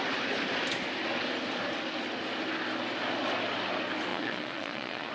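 Propeller airplane's piston engine running loud and steady, easing off slightly near the end.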